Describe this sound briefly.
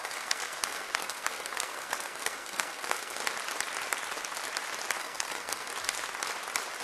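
Theatre audience applauding steadily, a dense, even clatter of many hands clapping.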